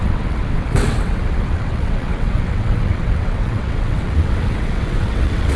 JiLin Park, Taipei City - in the Park
Night in the park, Traffic Sound
Please turn up the volume
Binaural recordings, Zoom H4n+ Soundman OKM II